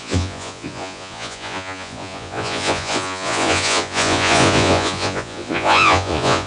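Plastic packaging and project bags rustling and crinkling as they are handled, with a soft knock about half a second in; the rustling is louder in the second half.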